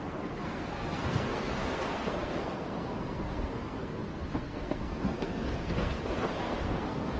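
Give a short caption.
Surf washing along the shore with wind buffeting the microphone, a steady rushing noise throughout.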